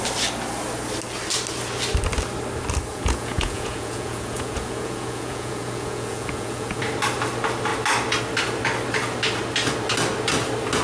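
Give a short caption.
Kitchen cooking clatter: utensils knocking and scraping against pans and dishes at the stove, in irregular clicks and knocks. Under it runs a steady fan hum.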